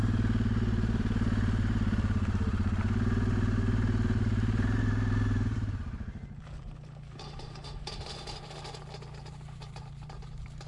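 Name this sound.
small engine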